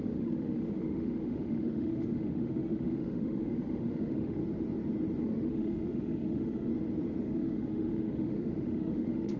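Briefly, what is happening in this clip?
Steady cabin drone of a Boeing 737-800 in flight, heard from a window seat: engine and airflow noise, deep and even.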